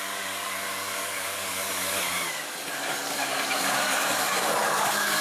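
Honda Odyssey buggy's engine running as it drives toward and up close, getting steadily louder from about halfway through.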